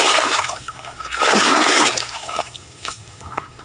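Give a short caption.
Feet wading through a shallow, muddy creek.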